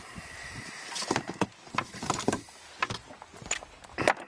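Sheet of cardboard being slid and pushed into a crawlspace opening: scraping and a string of irregular knocks, the sharpest near the end.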